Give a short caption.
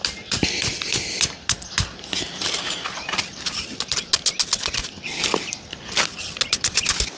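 A hammer tapping metal landscape staples into the ground through woven weed fabric. A few separate sharp taps come first.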